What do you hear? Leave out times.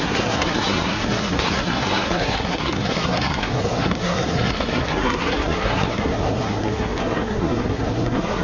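Kawasaki Ninja ZX-10R's inline-four engine running at road speed under a heavy rush of wind on the microphone. The engine note climbs slowly.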